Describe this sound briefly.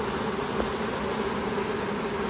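A swarm of honey bees buzzing steadily on and around an open hive box: the dense hum of many bees in flight as a freshly hived swarm settles in.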